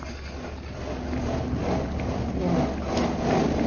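Wooden spoon stirring a pan of leafy vegetable soup as the broth simmers, with faint scraping and bubbling over a steady low hum. A faint voice is in the background partway through.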